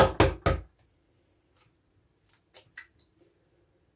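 An egg knocked three times in quick succession against the rim of a ceramic bowl to crack its shell, followed about three seconds in by a few faint clicks as the shell is pulled apart.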